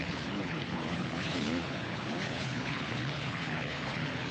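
Several motocross bike engines revving together as they race, each one's pitch rising and falling as the riders open and close the throttle.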